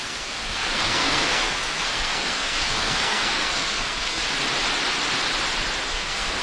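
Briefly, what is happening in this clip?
Meat sizzling on the grate of a small folding wood-burning camp stove over glowing embers.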